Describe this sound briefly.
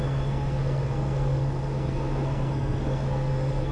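Combine harvester running steadily while cutting barley: an even machine drone with a strong low hum and a few fainter steady tones above it.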